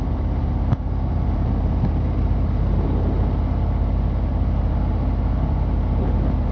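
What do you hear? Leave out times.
2023 Harley-Davidson Fat Boy 114's Milwaukee-Eight 114 cubic-inch V-twin running through Vance & Hines Eliminator 300 PCX pipes, a steady deep rumble at cruising speed.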